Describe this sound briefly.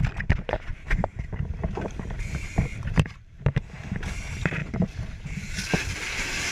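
A firefighter's gear and tools knocking, scraping and rustling close to a helmet-mounted camera inside a burning, smoke-filled house, over a low rumble.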